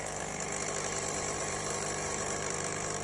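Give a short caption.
Rancilio Silvia Pro X espresso machine's vibratory pump running steadily while pulling a shot: an even, loud mechanical hum.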